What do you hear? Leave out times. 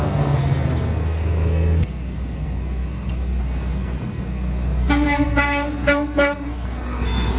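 Semi-truck diesel engines rumbling as the rigs pull slowly past.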